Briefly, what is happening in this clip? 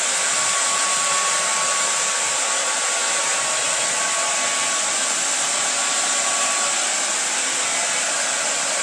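Handheld hair dryer blowing steadily with a high hiss and a faint steady whine.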